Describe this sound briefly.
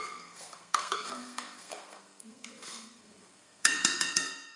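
A metal whisk stirring cake batter in a bowl, knocking and clinking against the bowl's sides in irregular strokes.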